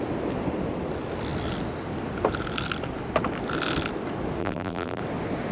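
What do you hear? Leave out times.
Surf and wind on the microphone, a steady rush.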